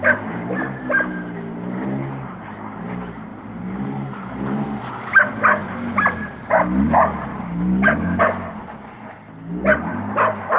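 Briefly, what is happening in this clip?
BMW E46 323i's 2.5-litre inline-six revving up and down over and over as the car slides in circles on snow. A dog barks again and again over the engine.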